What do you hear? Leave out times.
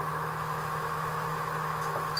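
A faint, steady mechanical hum that does not change.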